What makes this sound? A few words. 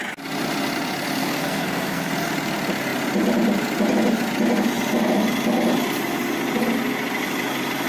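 crane engine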